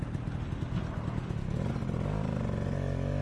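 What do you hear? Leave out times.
A KTM 250 SX two-stroke single-cylinder engine in a Vespa PX 200 scooter, idling steadily.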